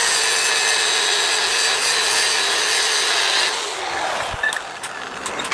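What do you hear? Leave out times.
Handheld angle grinder grinding a strip of used car spring steel: a steady high whine over the hiss of the disc biting metal.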